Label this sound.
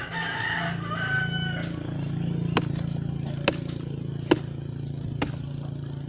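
rooster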